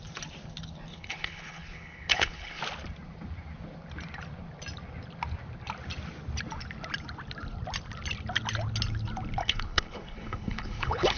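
Musky flaptail topwater lure being retrieved across calm water: its tail blade slaps and churns the surface in a run of quick, irregular clicks and small splashes, with a louder burst about two seconds in.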